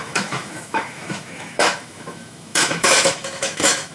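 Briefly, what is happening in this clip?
Small toys being handled and knocked against things inside a small cupboard: a string of sharp knocks and clatters.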